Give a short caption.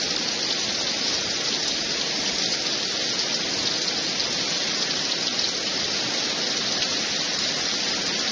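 Heavy rain pouring down in a rainstorm, a steady, even hiss.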